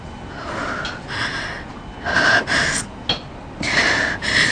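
A young woman breathing hard and shakily in distress: three pairs of quick in-and-out breaths, louder after the first pair.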